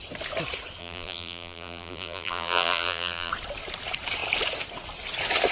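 Thick, wet mud and water splashing and squelching as hands dig and scoop through a muddy pond bed, with two louder bouts of splattering, one in the middle and one near the end.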